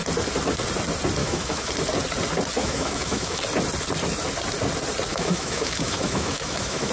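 Steady patter of rain on a car roof, with scattered snips of kitchen scissors cutting up a jalapeño.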